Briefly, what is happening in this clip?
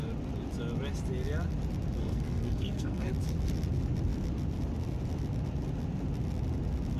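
Steady low road and engine rumble inside a car's cabin, a 4x4 running on winter tyres over a snow- and ice-covered highway.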